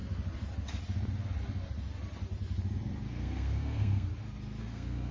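A motor running with a steady low drone that swells about four seconds in, and a single sharp click about a second in.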